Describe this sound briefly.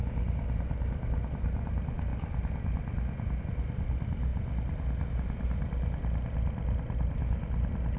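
Wind buffeting the phone's microphone on an open seafront: a steady, fluttering low rumble.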